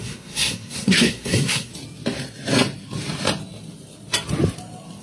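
Irregular rubbing and scraping noises, about eight short strokes a few tenths of a second to a second apart, like something being handled or brushed against a wooden table.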